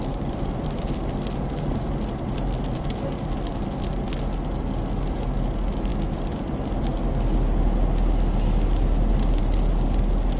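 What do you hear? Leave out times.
Steady road and tyre noise with engine hum inside a car cruising on an expressway, heard through a dashcam.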